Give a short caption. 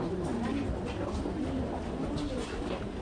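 A bird calling in low, curving notes over a faint murmur of people's voices.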